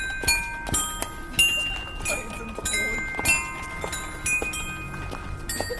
young German couple dancing on riverside sculpture
Frankfurt, Germany